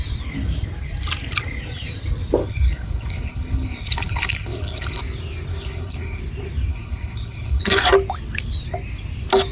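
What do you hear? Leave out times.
Raw pig intestines going into water in a metal wok: faint scattered splashes and drips.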